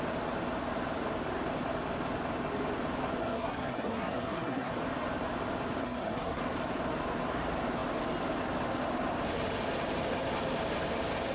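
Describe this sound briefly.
Steady hum of motor vehicle engines running, with a constant drone and no distinct events.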